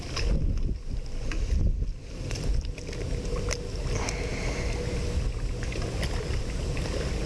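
Wind buffeting the microphone in a steady rumble, with a faint steady hum underneath and a few small clicks.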